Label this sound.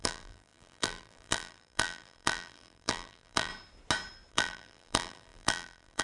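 hammer on anvil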